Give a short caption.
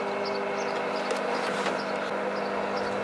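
GoldStar microwave oven running, a steady electrical hum with fan noise, broken by a few faint sharp clicks.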